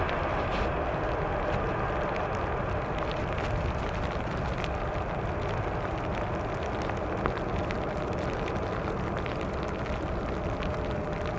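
Jet engine noise from a Boeing 777-F's GE90 engines, a steady rushing roar that slowly eases off.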